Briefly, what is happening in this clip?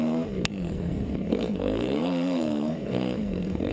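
Kawasaki KX dirt bike engine revving up and down over and over as the rider works the throttle along the trail, heard close up from a helmet-mounted camera.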